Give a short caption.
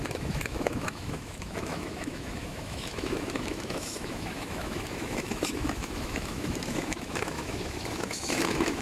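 Flock of feral pigeons milling close by, cooing, with wings flapping and scattered small ticks.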